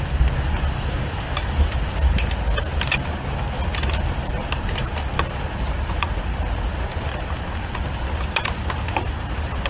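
Steady thunderstorm rain, with drops ticking sharply on a nearby surface. Two louder drips stand out, about three and eight and a half seconds in.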